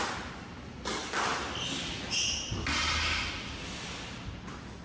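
Squash rally: the ball cracks off racquets and the court walls about four times, each smack echoing around the court, the loudest just under three seconds in with a low thud. Short high squeaks of shoes on the hardwood floor come between the shots.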